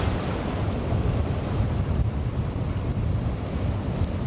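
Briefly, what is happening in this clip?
Ocean surf washing and foaming at the shoreline, with wind on the microphone.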